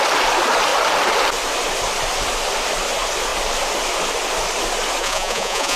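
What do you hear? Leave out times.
Steady rush of a running stream.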